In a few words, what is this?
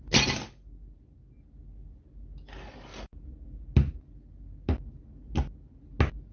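plastic model kit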